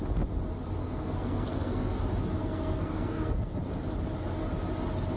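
A fishing trawler's engine and deck machinery running with a steady low hum, under the rushing wash of water and fish pouring out of an opened codend into the deck hopper.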